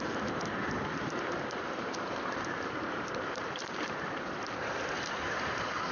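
Mountain bike rolling over a wet street: steady tyre hiss with scattered small clicks and rattles, and one sharp knock about three and a half seconds in.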